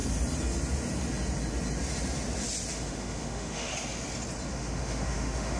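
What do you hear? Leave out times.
Freight train passing close by, led by Kansas City Southern diesel locomotives: the engines' rumble and the dense, steady noise of steel wheels on the rails.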